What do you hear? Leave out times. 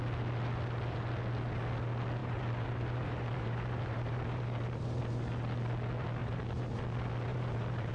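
Bass boat outboard motor running at speed across a lake, a steady low drone with wind on the microphone and rushing water.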